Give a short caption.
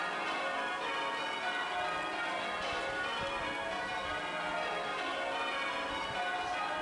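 A peal of church bells rung in changes: many bells struck one after another in a steady, unbroken stream, their tones overlapping.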